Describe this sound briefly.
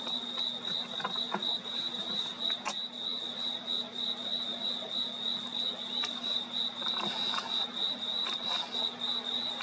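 Night-time crickets chirping in one steady, fast-pulsing high trill, over a steady low hum.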